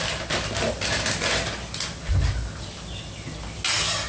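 Kitchen dishes and cutlery being handled: scattered clinks and knocks, a dull thud about halfway through, and a sharp clatter near the end.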